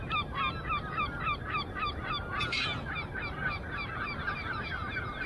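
A flock of geese honking, many short calls overlapping several times a second. A single sharp crack cuts through about two seconds in.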